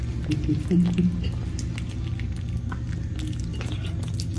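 Hairless cats eating wet cat food from a plate: quick, soft wet chewing and smacking clicks.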